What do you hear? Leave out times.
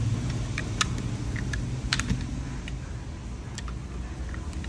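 Scattered light clicks and taps as rubber bands are stretched and snapped around a smartphone and the phone is handled.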